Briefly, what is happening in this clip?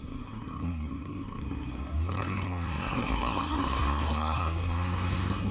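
Sport motorcycle engine pulling hard through the gears, its note climbing and dropping back at each shift.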